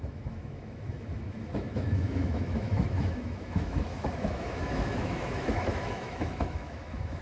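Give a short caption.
Kagoshima City tram running over the track at a level crossing.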